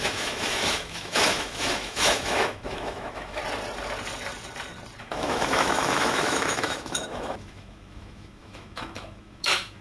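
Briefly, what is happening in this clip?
Breakfast things being handled on a table: irregular knocks, clinks and scrapes of a ceramic bowl, cereal box and plastic milk bottle.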